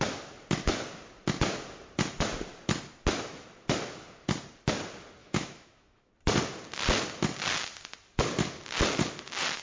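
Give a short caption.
A 100-shot firework cake firing shot after shot.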